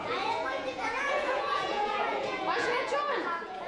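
Many children talking and calling out at once, an unbroken hubbub of young voices overlapping with no single speaker standing out.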